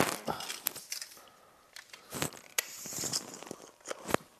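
Tools and motorcycle parts being handled as work starts on removing a foot peg: a scatter of sharp clicks and knocks with some rustling and crinkling in between.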